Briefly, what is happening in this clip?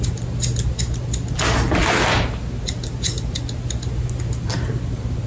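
Grooming scissors snipping through a bichon frise's curly face fur: a run of quick, faint, crisp snips.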